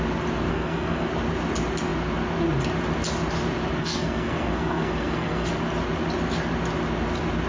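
Close-up eating sounds: wet chewing and scattered lip-smack clicks as corn on the cob is bitten and chewed, over the steady hum of a running fan.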